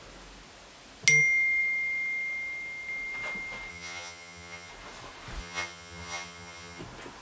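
A single bright bell-like ding with a sharp start, ringing on one high note and fading away over about three seconds. A few soft footsteps follow.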